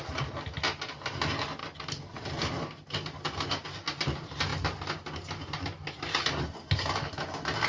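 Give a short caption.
Flat steel mainspring from a Cecilian two-spring phonograph motor being wound by hand into its barrel: continuous scraping and rapid clicking as the steel coils slide over each other and against the barrel.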